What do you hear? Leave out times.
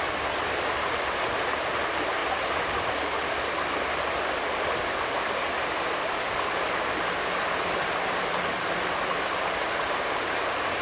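Steady rush of a fast-flowing river running over broken, shallow water.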